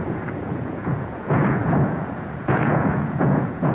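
Artillery shells exploding: four heavy blasts about a second apart, each dying away in a rumble.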